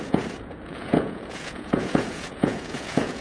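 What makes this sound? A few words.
fireworks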